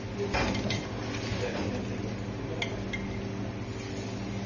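Long-handled steel ladle knocking and scraping against a stainless steel pot while stirring vegetables in soup, with a loud clink about half a second in and two lighter taps near three seconds. A steady low hum runs underneath.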